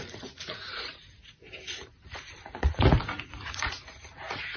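Paper rustling as a handmade junk journal is handled and its thick pages are opened and turned, with scattered soft clicks and one soft thump about three seconds in.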